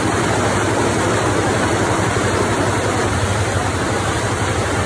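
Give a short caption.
Fast-flowing muddy floodwater rushing across a road crossing: a steady, even rush of water with no breaks.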